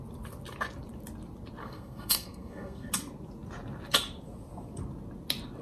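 Wet mouth smacks and sucking from a person sucking meat off a spare rib bone, about half a dozen sharp smacks roughly a second apart.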